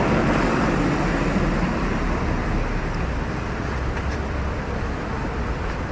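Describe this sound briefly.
City road traffic.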